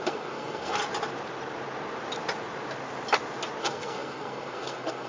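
Scattered light clicks and knocks of tools and parts being handled while a Kawasaki KLR650's front forks and handlebars are fitted, over a steady low hum; the sharpest click comes about three seconds in.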